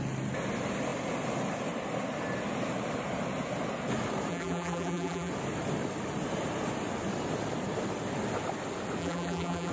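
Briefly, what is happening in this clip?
Swollen brown floodwater rushing under a concrete bridge, a loud, steady rush of water.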